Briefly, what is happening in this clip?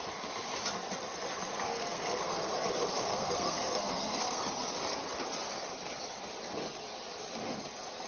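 G-scale electric model train, a Thomas the Tank Engine locomotive pulling two coaches and two open wagons, running steadily around a loop of track.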